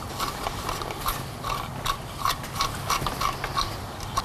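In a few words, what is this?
bolts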